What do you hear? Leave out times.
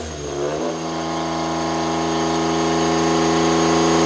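1992 Dodge Stealth Twin Turbo's 3.0-litre twin-turbo V6 in a wide-open-throttle pull on a chassis dyno.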